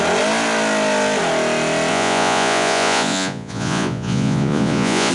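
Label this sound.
car engine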